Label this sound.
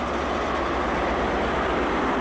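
diesel train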